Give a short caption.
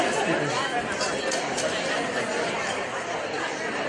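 Crowd chatter in a large hall: many people talking at once in a steady babble.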